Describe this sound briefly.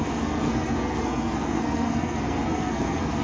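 Diesel engine of a Hyundai 220-class crawler excavator running steadily as the machine crawls off a lowbed trailer.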